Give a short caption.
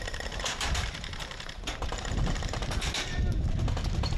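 Airsoft guns firing: sharp pops and clicks of BB shots, single and in short bursts.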